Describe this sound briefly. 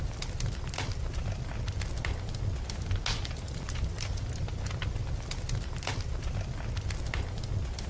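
Fire crackling.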